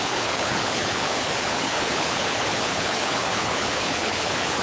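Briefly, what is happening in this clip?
Imose Falls (Imose-no-taki) waterfall rushing: a loud, steady, even hiss of falling water.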